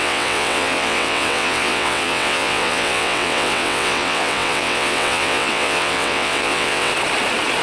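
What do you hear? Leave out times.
White-water mountain stream cascading over boulders below a waterfall: a steady, unbroken rush of water.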